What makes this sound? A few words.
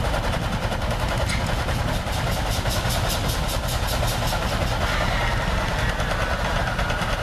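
steam engine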